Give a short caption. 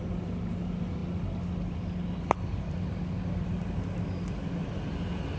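Steady low hum of an aquarium pump running.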